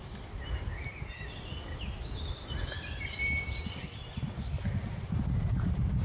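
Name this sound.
birds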